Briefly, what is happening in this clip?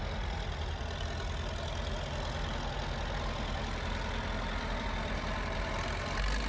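Farm tractor engine running hard under load, pulling a weight-transfer sled in a farm-stock tractor pull. Its pitch holds steady as a low, even drone.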